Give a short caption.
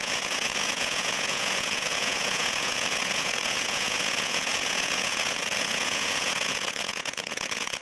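A 500-gram triple-jet fountain firework hissing as it sprays sparks.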